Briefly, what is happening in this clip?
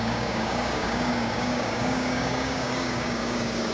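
Diesel pickup truck under full throttle, pulling a weight-transfer sled.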